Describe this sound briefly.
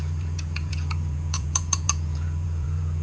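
Teaspoon clinking against the inside of a porcelain espresso cup as the espresso is stirred.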